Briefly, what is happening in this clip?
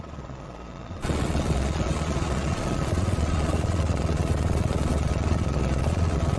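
Door-mounted 7.62 mm minigun on a UH-1Y Venom helicopter firing long continuous bursts over the helicopter's engine and rotor noise.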